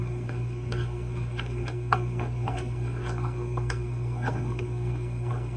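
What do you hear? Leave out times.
Irregular small metal clicks and scrapes of a screwdriver prying at a Jonsered chainsaw's seized chain brake.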